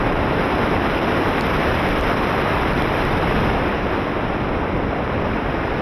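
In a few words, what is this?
wind noise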